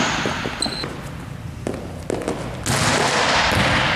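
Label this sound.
volleyball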